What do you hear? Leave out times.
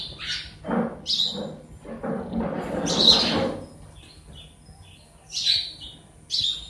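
House sparrows chirping: short, high chirps repeated irregularly, mixed with a couple of stretches of broader rustling noise.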